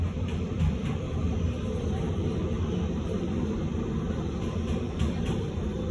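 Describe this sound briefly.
New York City Subway 7 train heard from inside the car while running: a steady low rumble of wheels and running gear on the track, with a few light clicks and rattles.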